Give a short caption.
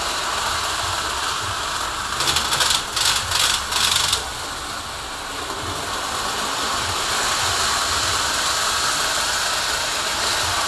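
HO-scale model train running on its track: a small electric motor whirring and wheels rattling over the rails.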